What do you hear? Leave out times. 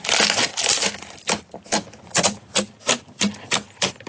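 Slime being worked.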